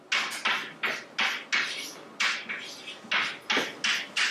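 A quick, uneven run of sharp taps, about three a second, each with a short hissing tail.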